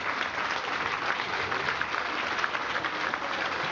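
Audience applauding: many hands clapping in a dense, steady patter in a large hall.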